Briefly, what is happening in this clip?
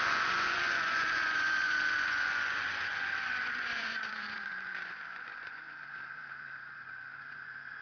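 Sport motorcycle engine heard from an onboard camera at track speed, with heavy wind rush.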